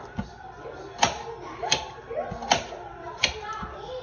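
Kitchen knife chopping onion into small pieces on a metal baking tray: sharp blade strikes, about five, spaced under a second apart.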